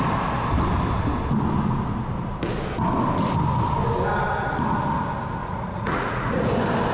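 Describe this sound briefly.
Racquetball rally.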